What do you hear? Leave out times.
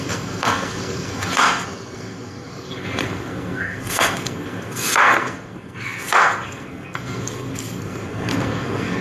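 Kitchen knife chopping raw plantain and tubers on a wooden cutting board: about eight separate sharp knocks at irregular intervals.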